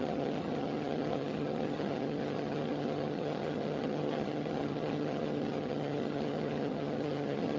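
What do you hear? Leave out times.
Steady cabin noise of an airliner in flight: engines and rushing airflow heard inside the cabin, a constant, unchanging roar.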